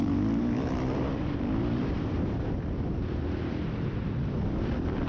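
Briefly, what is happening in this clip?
Dirt bike engine heard from on board while racing on a motocross track, revving up and dropping back again and again as the rider accelerates out of turns and shifts gears.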